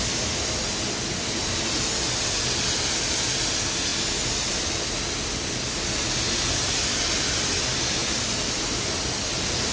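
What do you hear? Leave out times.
Hose-fed paint spray gun hissing steadily as it sprays paint onto a car's body panels.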